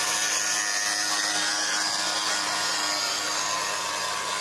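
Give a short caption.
Small electric motors of radio-controlled speedboats whining like a drill.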